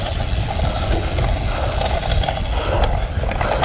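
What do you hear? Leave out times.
Cyclocross bike ridden hard over rough ground: a steady rumble of wind and tyre noise with the chain and frame rattling and clicking over bumps.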